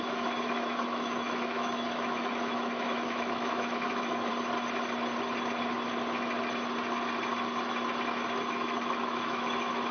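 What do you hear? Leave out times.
Metal lathe running steadily with a constant hum.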